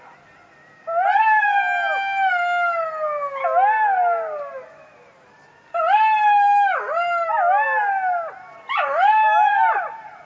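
Jackal howling: several long, wavering wails that mostly slide downward in pitch, with quavering dips and rises, in a few bouts. The howling stops abruptly shortly before the end.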